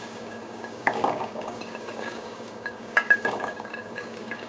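Garlic cloves tipped from a ceramic plate into a stainless steel mixer-grinder jar: a few light clinks and taps of the cloves and plate rim against the steel, about a second in and again around three seconds in.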